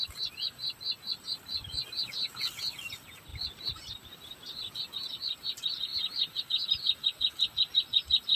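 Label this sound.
chirping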